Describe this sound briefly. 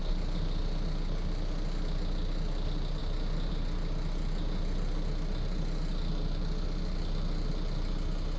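Diesel engine of a Volvo ALX400 double-decker bus, heard from inside on the upper deck, running steadily at what sounds like idle.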